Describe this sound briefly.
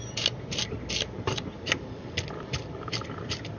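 Knife scraping the scales off a large catla carp.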